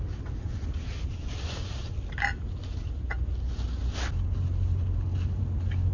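Cats eating from food laid out for them: scattered faint clicks and scrapes over a steady low hum, with one brief high chirp about two and a half seconds in.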